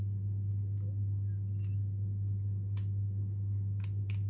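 Several small, sharp plastic clicks as the parts of a handheld electric incense burner are handled and fitted, three of them close together near the end, over a steady low hum.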